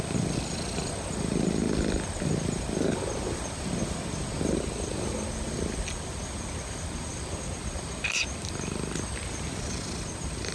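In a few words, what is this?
cat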